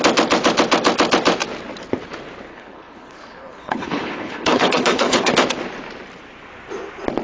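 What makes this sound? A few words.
machine gun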